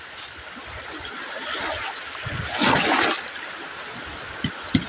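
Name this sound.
sea waves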